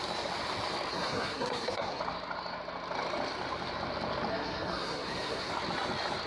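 Boat engine running steadily, with two sharp clicks about two seconds in.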